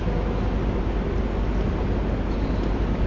Ambiance Hall - Radio France
Ambiance from the main hall at Radio France, it was friday afternoon
france, hall, radio